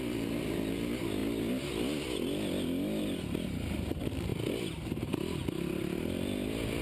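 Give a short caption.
Honda CRF250 motocross bike's single-cylinder four-stroke engine running hard under the rider, its pitch rising and falling again and again as the throttle is opened and shut. Heard close up from a helmet camera.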